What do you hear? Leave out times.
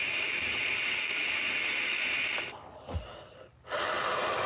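A person smoking.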